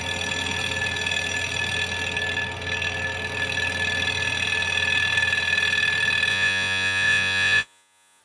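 Vertical milling machine with its rotary head swung around, an end mill cutting along the top edge of a cast aluminium intake manifold to mill it down. The steady machining sound carries several ringing tones, then cuts off abruptly near the end.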